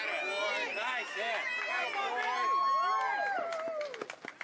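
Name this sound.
baseball bat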